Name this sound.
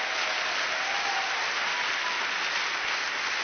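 audience applause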